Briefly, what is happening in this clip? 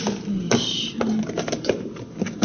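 Long wooden chopsticks clicking and scraping against a glass mixing bowl as egg, cheese and leftover okonomiyaki batter are stirred.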